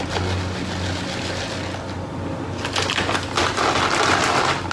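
Crinkling, rustling handling noise with a few sharp clicks, starting about two and a half seconds in and lasting about two seconds, over a faint steady hum.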